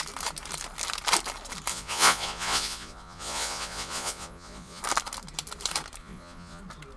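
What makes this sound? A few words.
foil wrapper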